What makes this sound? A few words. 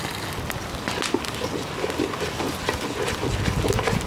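stirring spoon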